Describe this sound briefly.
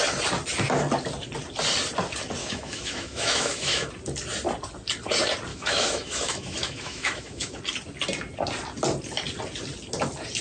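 Two people eating rice and egg curry with their hands from steel plates. There is irregular wet squishing of fingers mixing the rice, chewing and lip smacking.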